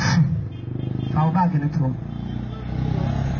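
People's voices, with a short burst of speech about one and a half seconds in, over a steady low rumble.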